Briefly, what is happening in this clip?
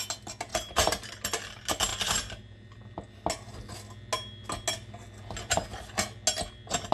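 Hand-cranked stainless-steel food mill grinding cherry tomatoes through its perforated disc, its blade pressed and worked back and forth. It makes a continual irregular run of metallic scraping, clicking and clinking against the metal mill and bowl.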